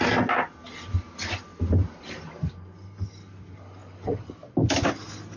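Cabinet doors in a yacht's interior being shut and latched: light knocks and clicks, the sharpest near the start and again about five seconds in, over a faint steady low hum.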